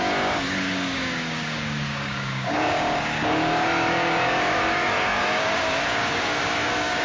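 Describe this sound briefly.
Westfield SEW's engine at full effort, heard from on board during a sprint run.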